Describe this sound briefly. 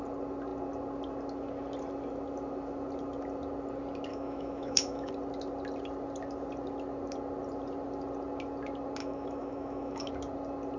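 Stainless-steel nail nippers snipping through a thick toenail.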